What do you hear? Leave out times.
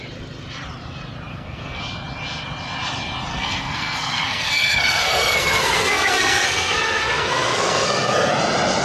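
Radio-controlled model jet flying past.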